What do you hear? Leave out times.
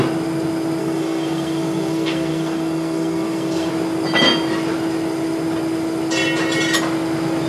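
A steady mechanical hum with a few separate metal clanks as a steel strip is worked in a bench vise.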